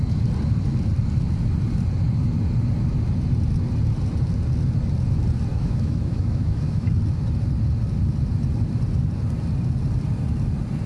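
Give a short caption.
Airliner cabin noise during takeoff, heard from a window seat over the wing: the jet engines at takeoff power with the rumble of the takeoff roll, carrying on into the climb-out as one steady, loud, low rumble.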